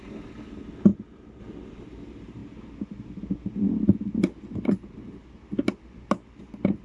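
A black camera tripod being handled close up: its legs and head knock and click sharply several times, mostly in the second half, over low rumbling handling noise.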